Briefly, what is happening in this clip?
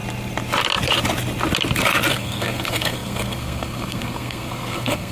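Camera handling noise.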